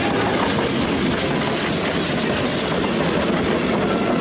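Passenger train hauled by a steam locomotive rolling past close by, with a steady rumble and clatter from the coaches' wheels on the rails.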